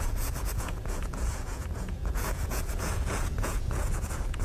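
Paintbrush stroking oil paint onto canvas: a run of short, irregular scratchy brush strokes over a steady low hum.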